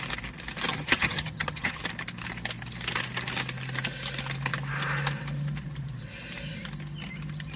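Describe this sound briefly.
Rotisserie chicken being pulled apart by hand and eaten: scattered clicks, crackles and rustles of food and its plastic container being handled, with chewing.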